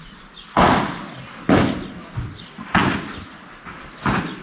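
Padel ball struck back and forth with padel rackets in a rally: four sharp hits about a second apart, with fainter knocks of the ball bouncing between them.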